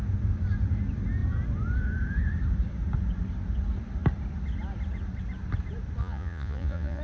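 A volleyball struck once by a player's hands or arms during a rally: a single sharp slap a little under four and a half seconds in. It sounds over a steady low rumble, with players' voices calling faintly.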